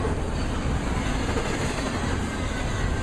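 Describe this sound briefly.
Union Pacific SD70M locomotive horn blowing for a grade crossing, with two short breaks, over the rumble of the diesel engines.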